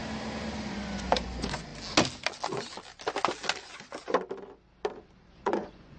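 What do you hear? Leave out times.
A car tyre rolling slowly over hard plastic toys and a hard plastic bottle on asphalt, crushing them with sharp cracks and crunching. Between the crushes the car's engine hums, its pitch rising and falling as the car creeps forward.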